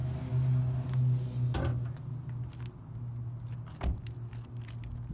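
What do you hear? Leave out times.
Honda Civic Type R being opened up for its hood.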